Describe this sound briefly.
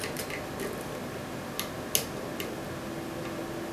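Small, sharp metal clicks of a lock pick and tension wrench working the wafers inside a Bricard Supersureté lock cylinder.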